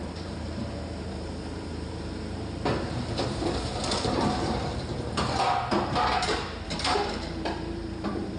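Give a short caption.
Rear-loading garbage truck's packing mechanism running with a steady engine and hydraulic drone.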